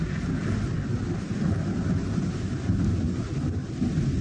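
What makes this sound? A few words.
storm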